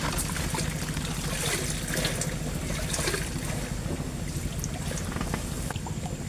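Small hooked fish splashing and flicking at the water's surface as it is drawn in on the line, with water trickling, over a steady low hum.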